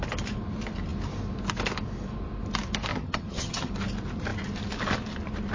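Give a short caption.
Bottled drinks being stocked into a store cooler.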